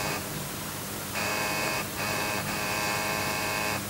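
Steady electrical buzz with many overtones over a low mains-type hum. The buzz breaks off for about a second shortly after the start and briefly twice more in the middle, while the low hum carries on.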